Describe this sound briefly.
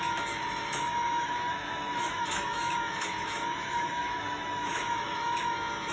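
The motorized spiral car lift of a Hot Wheels Super Ultimate Garage toy playset, running steadily with a constant whine. Small clicks and rattles come at irregular moments as die-cast toy cars ride up the screw.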